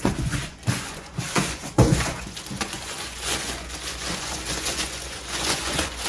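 Clear plastic packaging bag rustling and crinkling as it is pulled off an electric unicycle, in irregular bursts, with one sharp thump about two seconds in.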